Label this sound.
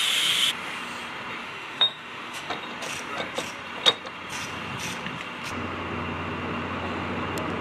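hand tools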